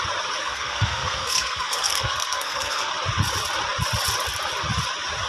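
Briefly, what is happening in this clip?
Small plastic items being handled and set down, giving scattered light clicks and soft knocks over a steady hiss.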